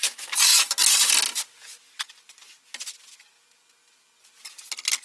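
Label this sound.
track saw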